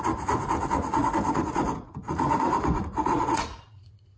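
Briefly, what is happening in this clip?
A coping saw with a thin blade cutting across the grain of a wooden board to clear the waste between box-joint fingers. It goes in quick rasping strokes, several runs of them broken by short pauses.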